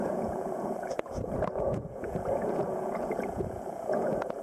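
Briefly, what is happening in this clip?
Water sloshing and gurgling around an underwater camera, with scattered clicks and knocks throughout.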